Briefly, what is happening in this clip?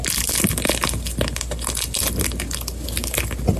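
Homemade paper dimple fidget being pressed, its clear plastic bubbles crinkling and clicking under the fingers in irregular sharp crackles.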